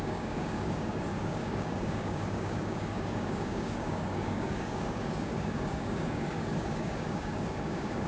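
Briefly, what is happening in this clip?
Diesel engine of the 1948 single-screw motor tug Kent running steadily underway, a constant low drone heard from on board.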